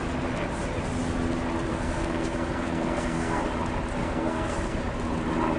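City street traffic: a steady din of vehicles with a low, even engine hum under it.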